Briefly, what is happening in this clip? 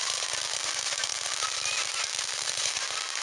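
Fireworks going off: shells bursting amid dense crackling.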